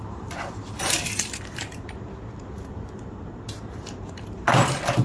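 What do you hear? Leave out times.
Tape being picked and peeled off a hard plastic top loader: scattered short rasps of tape tearing away, with light clicks and taps of the plastic holder in between and pauses between bursts.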